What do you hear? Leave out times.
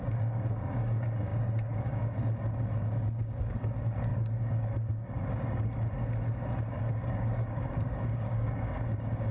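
Steady, loud low rumble of wind and road vibration picked up by a handlebar-mounted GoPro Hero 2 in its waterproof case while a bicycle rolls over wet pavement.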